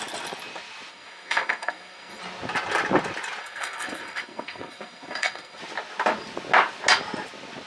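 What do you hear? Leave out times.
Irregular light clinks and knocks of small hard objects being handled.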